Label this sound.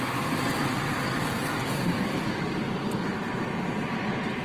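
car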